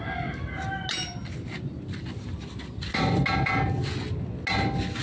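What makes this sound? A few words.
rooster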